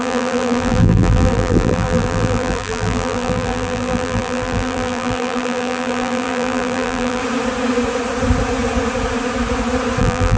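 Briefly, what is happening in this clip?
Many honey bees buzzing in a steady hum as they feed on protein powder. A few low thumps sound over the hum.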